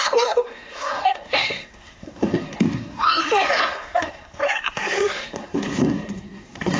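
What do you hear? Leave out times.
Young people laughing in several loud bouts, with high voices rising and falling in pitch, mixed with indistinct talk.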